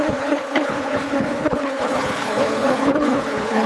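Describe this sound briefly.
Many honeybees buzzing around an opened hive: a loud, dense, steady hum.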